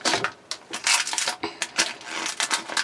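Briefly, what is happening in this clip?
Foil Pokémon booster pack wrapper crinkling and tearing as it is opened by hand and the cards are pulled out: a dense, irregular run of crackles.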